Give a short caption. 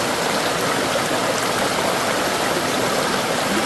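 Stream water flowing, a steady even rush with no breaks.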